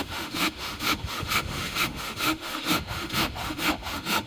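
Hand saw cutting through a wooden board in steady back-and-forth strokes, about two to three a second.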